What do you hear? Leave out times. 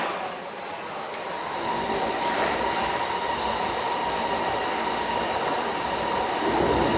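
Metro train running.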